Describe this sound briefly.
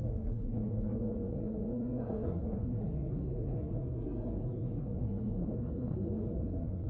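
Cammed Roush Mustang's 5.0 V8 heard from inside the cabin.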